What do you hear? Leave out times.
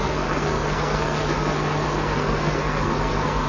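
Steady bubbling and splashing of an aerated fish tank, over the steady hum of the air-pump motors that pump oxygen into the water.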